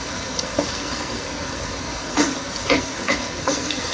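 A spoon knocking against a frying pan while stirring chunks of paneer in curry: a few sharp, irregular clicks, the loudest about halfway through.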